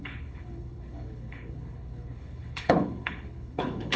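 A pool shot: the cue tip clicks against the cue ball about three seconds in, followed within the next second or so by several sharp clacks of billiard balls striking one another.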